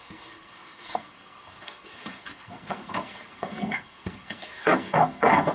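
A wooden fixture and clamps being handled against a cast-iron bench vise: soft rubbing and light knocks that build up, then a few sharp wooden clunks about two thirds of the way in. A faint steady hum sits underneath.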